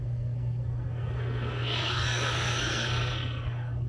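A soft whooshing hiss swells up about one and a half seconds in and fades away about two seconds later, over a steady low hum.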